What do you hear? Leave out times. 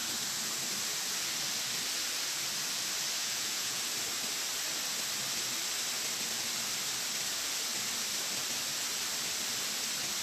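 Waterfall: a steady rush of falling water.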